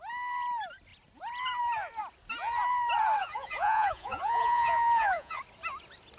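Beagle hounds baying on a rabbit's scent: about six long, drawn-out bays in quick succession, each rising, holding and falling away, with two voices overlapping around the middle and a pause near the end before another starts.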